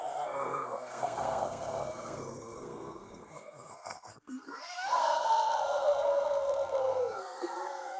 Zombie Monster growl and scream
Zombie sounds with some pitch filters and dehumanisation effects
agony, anger, angry, growl, horror, mad, monster, rage, roar, torment, voice, yell